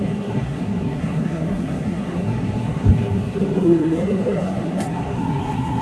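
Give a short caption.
Steady low rumble inside an Airbus A380's cabin.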